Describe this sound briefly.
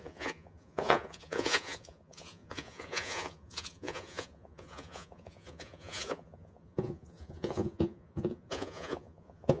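Packaging being handled as a boxed camera kit is unpacked: irregular rustling, crinkling and sharp clicks of the cardboard box and its black packing insert as hands pull parts out.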